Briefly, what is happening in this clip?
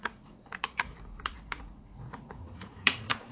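Clear plastic packaging on a carded miniature toy set crackling and snapping as hands handle it to open it.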